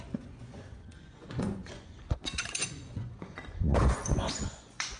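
Scattered clicks and knocks, with one loud, heavy thump about four seconds in.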